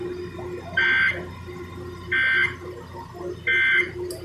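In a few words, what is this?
weather radio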